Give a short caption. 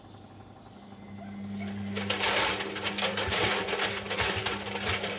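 Front-loading washing machine starting a wash.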